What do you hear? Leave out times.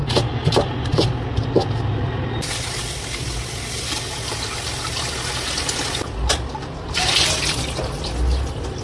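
Kitchen knife slicing potatoes on a cutting board: a long series of irregular, sharp knocks.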